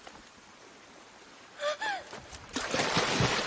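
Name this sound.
splash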